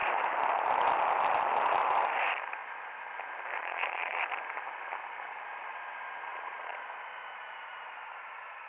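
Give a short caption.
Honda CRF 250L's single-cylinder engine running under a steady rush of riding wind on the microphone, sounding thin and narrow. Four louder gusts of wind buffet the microphone.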